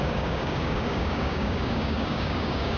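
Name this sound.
rushing water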